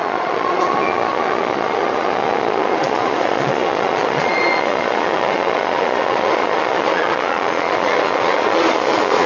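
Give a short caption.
Hong Kong MTR M-Train heard from inside the car as it pulls away from a station and gathers speed.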